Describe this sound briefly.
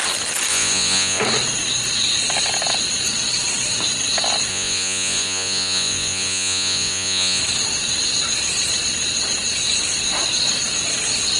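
Steady high-pitched chirring of insects in the background.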